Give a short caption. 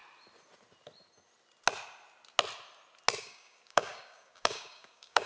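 Gränsfors Bruk Wildlife hatchet chopping into a tree trunk.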